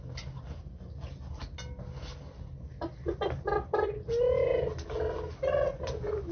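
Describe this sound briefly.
A cat meowing.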